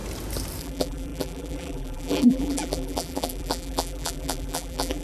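Bonchili chili flakes being shaken from a flip-top shaker bottle onto sushi rolls: a run of light ticks, about four a second, from about halfway through. A brief voiced 'hm' comes a little before the ticks.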